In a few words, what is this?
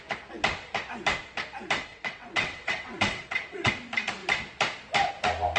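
clapsticks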